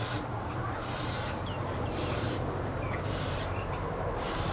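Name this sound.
spray can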